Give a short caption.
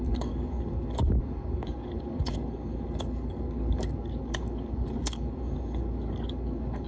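Steady low hum of a small tiled room.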